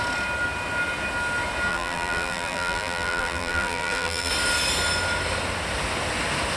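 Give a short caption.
Container freight train wagons rolling past on a curve, with a steady, high-pitched wheel squeal over a low rumble.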